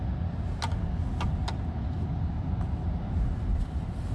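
Low, steady rumble of a car heard from inside the cabin, with a few sharp clicks about a second in.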